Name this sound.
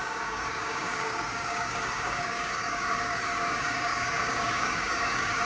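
fan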